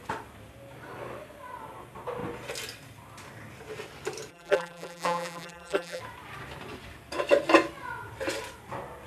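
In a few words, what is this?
dishes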